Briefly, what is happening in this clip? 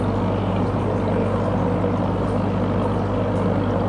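Aquarium air pump humming steadily, with bubbles from an airstone and a sponge filter bubbling up through the water.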